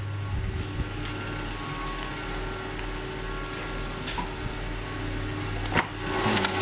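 A door latch clicking and the door knocking as it is opened, over a steady hum. From about six and a half seconds in, the steady running noise of the diesel injection pump test bench comes through louder as the door opens onto it.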